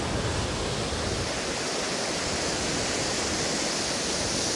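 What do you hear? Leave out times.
Sea surf: waves breaking offshore and foam washing up over a sandy beach, a continuous rush that swells louder and eases off.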